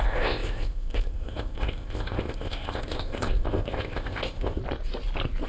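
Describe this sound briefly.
Close-miked chewing of chicken meat and skin, mixed with the wet tearing and crackle of a whole spice-coated chicken being pulled apart by gloved hands: a steady run of sharp, uneven clicks.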